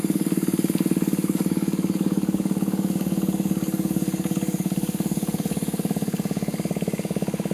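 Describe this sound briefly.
Honda Ape 50's small air-cooled single-cylinder four-stroke engine idling steadily.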